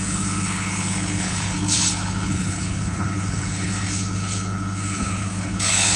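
Steady machine hum. About five and a half seconds in, a louder hissing noise starts suddenly on top of it.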